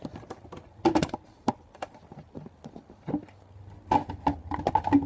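Handling noise from a phone being moved and repositioned by hand: irregular clicks, knocks and rubbing against the microphone, louder about four seconds in.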